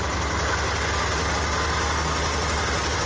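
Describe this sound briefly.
A Canadian Pacific freight train passing close: the GE AC4400CW diesel locomotive's engine drones low and steady, and the freight cars roll by with steel wheels clattering on the rails and a thin wheel squeal.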